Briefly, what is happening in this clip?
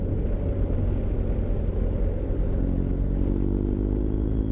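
BMW R 1250 GS Adventure's boxer-twin engine running under way through a newly fitted Remus Hawk aftermarket silencer, over a steady low rush of riding noise.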